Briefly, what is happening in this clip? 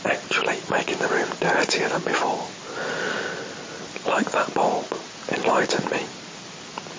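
Whispered speech: one voice reading aloud in a whisper, with short pauses.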